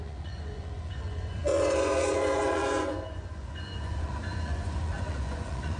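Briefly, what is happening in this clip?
BNSF diesel freight locomotives passing close by with a steady low rumble.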